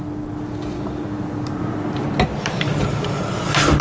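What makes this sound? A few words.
workbench clatter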